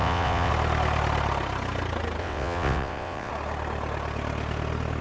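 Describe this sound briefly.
Tractor engine idling steadily with a low, even note.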